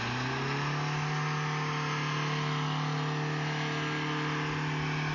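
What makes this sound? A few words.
car burnout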